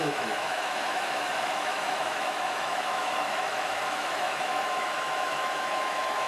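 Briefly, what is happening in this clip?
Scarlett hand-held hair dryer running steadily: an even blowing rush with a constant high whine from its motor.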